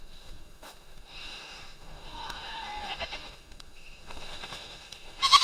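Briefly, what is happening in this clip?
Goats bleating over and over, about ten wavering calls.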